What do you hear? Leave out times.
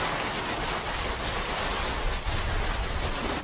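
Heavy tropical rain falling in a thunderstorm, a steady loud hiss.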